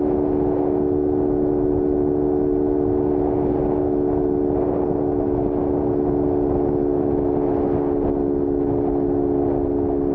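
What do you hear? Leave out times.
Honda CG Start 160's single-cylinder engine running at high, steady revs with its air filter removed, cruising at about 110 km/h with wind rushing over the microphone.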